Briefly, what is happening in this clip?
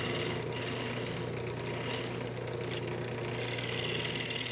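Wood lathe running with a steady motor hum while a gouge cleans up the spinning maple.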